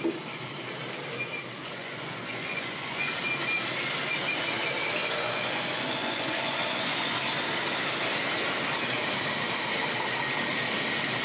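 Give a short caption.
Model railway train running along sectional track, its small electric motor whining, with wheels rattling over the rails.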